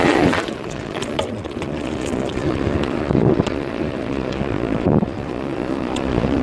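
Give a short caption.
Wind buffeting the microphone of a phone carried on a moving bicycle, over the rolling rush of the ride, with scattered sharp knocks and rattles from bumps.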